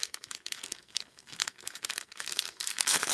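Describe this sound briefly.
Clear plastic bag crinkling as hands handle and open a packaged doll outfit.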